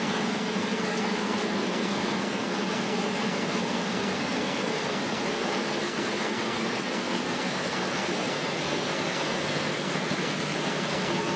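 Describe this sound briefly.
2016 Aston Martin V8 Vantage GT's 4.7-litre V8 idling steadily from a cold start.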